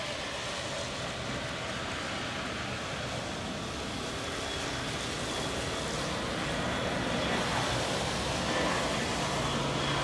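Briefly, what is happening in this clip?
Boeing 737-500's CFM56-3 turbofan engines at takeoff thrust as the jet accelerates down a wet runway: a steady loud rushing noise with a faint high whine.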